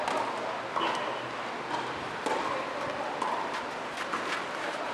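Tennis rally: sharp pops of the ball coming off the rackets, the loudest about two and a half seconds in, with fainter ticks between them.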